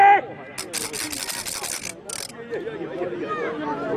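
A spectator's ratchet rattle spun in a rapid, rasping clatter for about a second, then a brief second whirl just after. It follows the last of a run of short, repeated chanted calls at the very start.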